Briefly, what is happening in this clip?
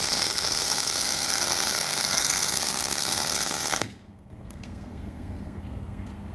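Wire-feed arc welding with gas-shielded flux-cored wire (Lincoln DC-400 power source with LN-25 Pro feeder, argon/CO2 gas) on steel plate: a steady crackling, sizzling arc as tack welds are laid.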